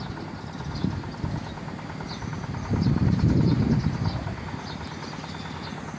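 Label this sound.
outdoor ambience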